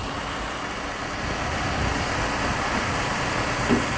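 Chevrolet Spin's 1.5-litre S-TEC III 16-valve four-cylinder petrol engine idling steadily with the bonnet open.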